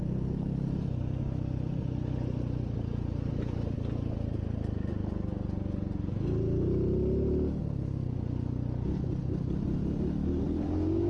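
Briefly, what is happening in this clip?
Mutt motorcycle's single-cylinder four-stroke engine ridden on a dirt trail, its revs rising and falling repeatedly as the throttle opens and closes, with rattling from the bike over the rough ground.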